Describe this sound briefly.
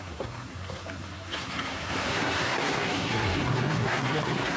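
Ocean waves breaking and washing up the shore: a rushing surf noise that swells and fades as each wave comes in.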